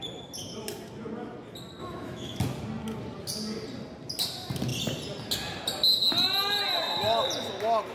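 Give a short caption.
Live basketball play on a hardwood gym floor: a ball dribbling and bouncing.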